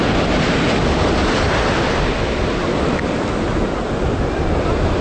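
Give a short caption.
Ocean surf washing up the sand at the shoreline in a steady rush, with wind buffeting the microphone.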